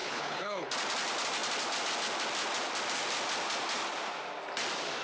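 Two 9mm Glock pistols fired as fast as the triggers can be pulled, the shots running together in a continuous stream for about four and a half seconds, echoing in an indoor range. A short shout comes near the start, and the firing stops shortly before the end.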